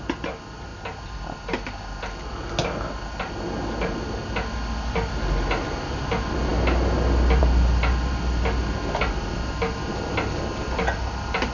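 Light clicks, roughly two a second, with a few sharper taps near the end: a stylus and fingertip tapping on the screen of an IBM ThinkPad 730TE pen tablet, over a low steady hum.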